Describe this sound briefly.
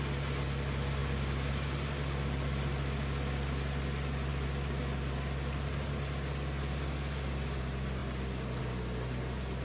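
Yanmar tractor's diesel engine running steadily as it pulls a harrow through flooded paddy mud, slowly growing fainter as it moves away.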